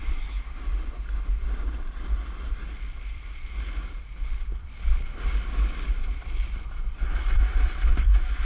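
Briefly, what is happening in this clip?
Wind noise buffeting the microphone during a fast snowboard descent, with the board's edge hissing and scraping over packed snow.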